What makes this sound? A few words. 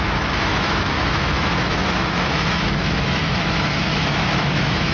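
noise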